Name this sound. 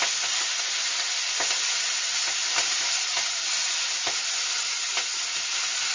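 frying greens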